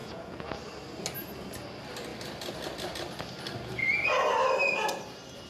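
A few sharp snips of scissors cutting thread in the first second and a half, then, about four seconds in, a louder call lasting about a second whose pitch rises slightly before it stops.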